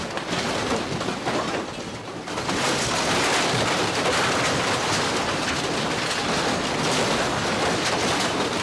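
Office shelves, desks and equipment rattling and clattering together as the building shakes in a strong earthquake: a dense, continuous din that grows louder about two and a half seconds in and eases off near the end.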